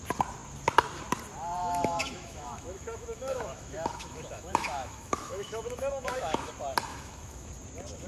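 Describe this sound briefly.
Pickleball play: hard paddles hitting the plastic ball, with the ball bouncing on the court.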